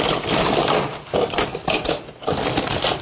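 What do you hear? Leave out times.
Busy, irregular clinking and rattling of metal: bonsai wire and hand tools such as wire pliers being handled and knocked together.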